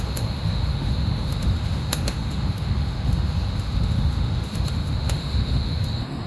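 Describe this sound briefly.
Cricket trilling at night.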